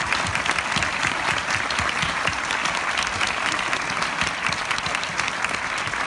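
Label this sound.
applause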